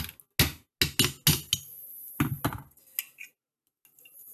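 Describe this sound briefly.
Metal AR-15 rifle parts clinking and knocking as the lower receiver with its buffer tube is handled, moved and set down, in several quick clusters of sharp taps.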